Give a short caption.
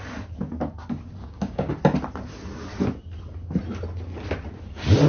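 Hard plastic power-tool carry cases being handled on cardboard: irregular knocks, scrapes and rustles.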